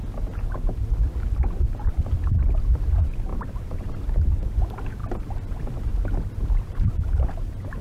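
Small waves lapping against a fishing kayak's hull in irregular little splashes, over an uneven low rumble.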